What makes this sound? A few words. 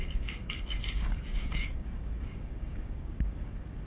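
scraping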